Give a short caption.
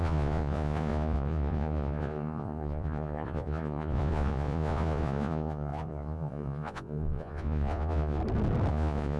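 Underwater sound of a scuba diver breathing through a regulator.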